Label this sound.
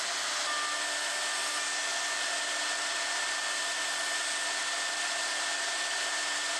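drilling machine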